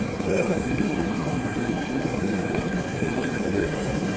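Steady hum of a Delhi Metro train standing at the station platform, with two constant high whining tones over it.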